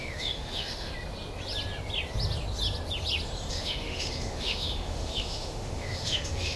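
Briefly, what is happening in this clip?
Garden songbirds chirping and singing in a dense chorus of short, high calls.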